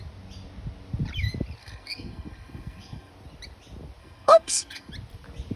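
Short, high bird chirps scattered throughout, with a low rumble about a second in.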